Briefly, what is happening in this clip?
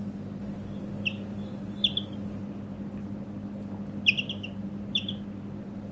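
Baby chicken chick giving short, high peeps in small clusters of two or three, scattered through, over a faint steady low hum.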